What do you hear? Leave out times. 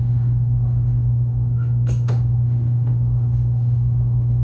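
Clothes hangers clicking and knocking on a closet rail as clothes are hung up.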